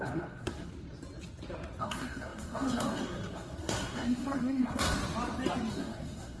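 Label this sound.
badminton racket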